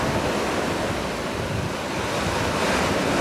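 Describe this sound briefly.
Steady rush of waves and surf washing against a rock jetty, with wind buffeting the microphone.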